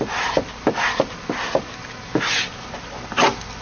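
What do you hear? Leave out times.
Vinyl stripe graphic and its backing paper being handled, peeled and pressed onto a car door: irregular crinkles, rustles and short sharp taps, none of them lasting long.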